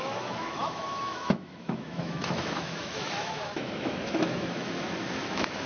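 A voice calls out briefly, then after a cut the steady rush and splash of water in an echoing indoor diving pool, with a few faint knocks.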